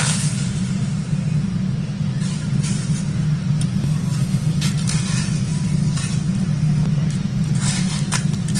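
Steady low rumbling hum of commercial kitchen equipment, with a few brief clicks and clatters as conger eel pieces are handled in a stainless pot of simmering broth.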